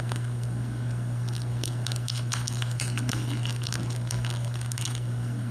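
Small, irregular metal clicks and scrapes of a bit driver working the pivot screw of a folding knife with titanium scales, while the blade's centering is adjusted. A steady low hum runs underneath.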